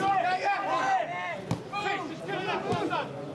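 Several people's voices talking and calling over one another, none of it clear words, with two sharp knocks about one and a half and two and a half seconds in.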